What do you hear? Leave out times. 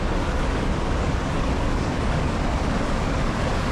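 Steady rushing of whitewater from St. Mary Falls churning into the pool below, a constant even roar of moving water.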